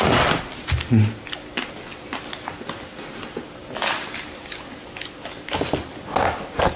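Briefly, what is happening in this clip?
A man's mouth and breath as he endures the burn of the super-hot Paqui One Chip: scattered lip smacks and mouth clicks, a few short low hums, and puffs of air blown out through pursed lips.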